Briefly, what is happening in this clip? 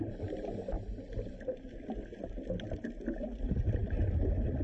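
Muffled rumbling and gurgling of water recorded by a camera underwater, with scattered faint clicks.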